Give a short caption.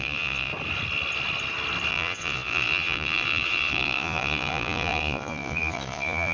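Bus engine running, heard from inside the bus.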